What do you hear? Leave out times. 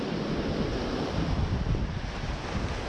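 Rough surf breaking and washing over a boulder shoreline, with wind buffeting the microphone.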